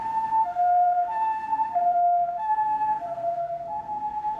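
Ambulance siren sounding the two-tone hi-lo pattern used by Japanese ambulances. It alternates evenly between a high and a low note, each held about two-thirds of a second, going through about three and a half hi-lo cycles.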